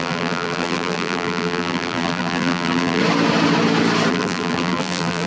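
Steady engine hum, like a motor vehicle idling, over a broad wash of background noise, with a brief hiss about five seconds in.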